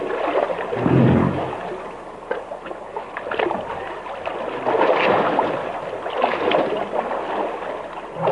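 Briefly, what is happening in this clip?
Hippos in water: uneven sloshing and gurgling.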